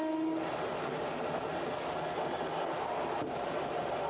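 Adelaide Metro 3100-series diesel railcar running along the track, heard from inside the driving cab: a steady rumble and rail noise with a few sharp wheel clicks. A short pitched tone sounds right at the start.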